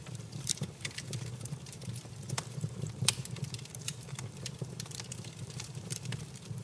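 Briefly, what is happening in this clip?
Wood log fire crackling in an open fireplace, with irregular sharp pops and snaps over a steady low hum.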